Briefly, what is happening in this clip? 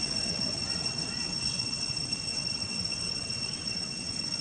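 A steady high-pitched whine of two constant tones over a low rumbling hum, with a few faint chirps.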